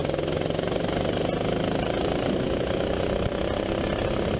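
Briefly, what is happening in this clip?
Go-kart engine running hard on track, its pitch rising and falling again and again as the revs climb on the straights and drop into corners.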